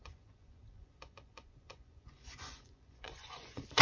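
Handling of card stock on a paper trimmer: a few faint taps and soft brushing as the sheet is slid into place, then one sharp click about four seconds in as the trimmer's clear cutting arm comes down onto the card.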